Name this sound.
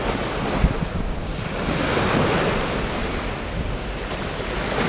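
ocean waves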